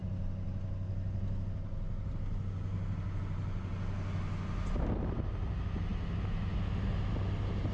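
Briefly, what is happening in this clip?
Kodiak truck driving on a dirt road: a steady low engine drone under tyre and road noise.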